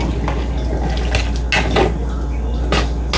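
A cooking utensil knocks against a pot of gumbo a few times, in short sharp clacks scattered through the second half, over a steady low hum.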